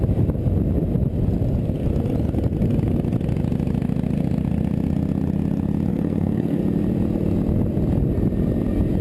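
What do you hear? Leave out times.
Motorcycle engine running at road speed throughout, loud and continuous.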